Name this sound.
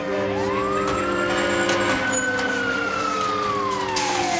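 siren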